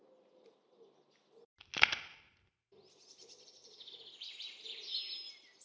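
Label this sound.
birds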